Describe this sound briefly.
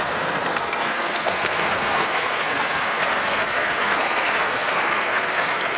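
Audience applauding.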